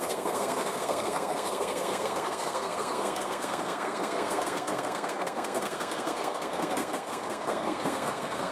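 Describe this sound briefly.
BR Standard Class 9F 2-10-0 steam locomotive passing close with its train of Royal Mail travelling post office coaches, the heavy rolling sound of the train and wheels clattering over the rail joints.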